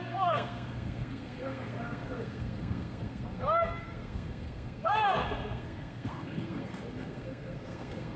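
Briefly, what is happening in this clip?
A high-pitched voice calling out loudly in four short bursts of shouting, with quieter gaps between, over a steady low hum.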